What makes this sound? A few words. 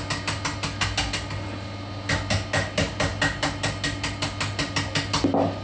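toilet brush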